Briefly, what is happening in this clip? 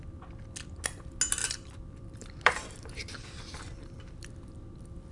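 Close-miked eating from a metal pan: a wooden spoon scrapes and taps against the pan in scattered sharp clicks, some in quick clusters, with chewing of mouthfuls of fried rice between them.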